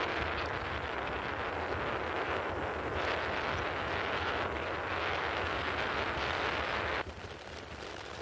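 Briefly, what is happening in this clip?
Truck on the move, heard from the cab: wind and road noise rushing over the steady low drone of the engine.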